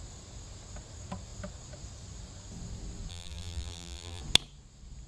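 Crickets chirring steadily in the background, with light handling noise. About four and a half seconds in there is a single sharp click, and a few soft knocks follow near the end.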